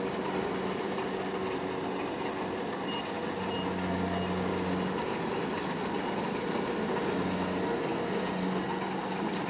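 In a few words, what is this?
combine harvester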